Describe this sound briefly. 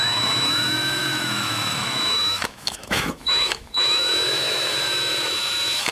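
Cordless drill with a small bit drilling pilot holes into an end-grain cherry cutting board.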